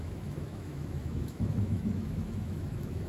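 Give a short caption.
Steady rain with thunder.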